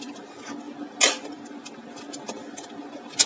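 Clicks and ticks from handling a disassembled portable CD player's plastic and metal chassis: one sharp click about a second in, another near the end, and small ticks between.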